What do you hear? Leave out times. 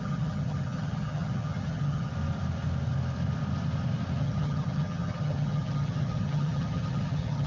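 Kubota combine harvester's diesel engine running steadily as the machine cuts rice, a dense drone with a thin steady whine above it, growing gradually louder as it comes closer.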